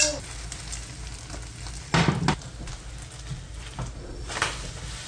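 Beaten eggs with spinach and peppers sizzling in oil in a non-stick frying pan, a steady frying hiss. A brief sharp clatter of the pan being handled about two seconds in, and a light click near the end.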